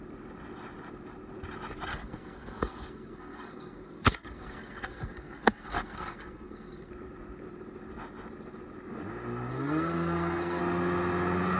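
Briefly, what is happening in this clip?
Jet ski engine idling low with several sharp knocks.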